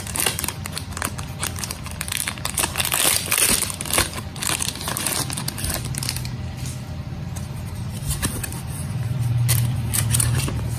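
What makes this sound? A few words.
plastic bag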